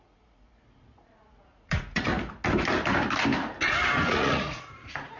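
Two long-haired cats scuffling and bolting, a rapid run of thumps and knocks starting suddenly about two seconds in after near silence.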